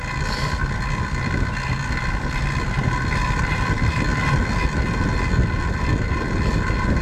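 A track bike rolling fast on the wooden boards of a velodrome: a steady rumble of tyres and wind on the microphone, with a steady whine over it.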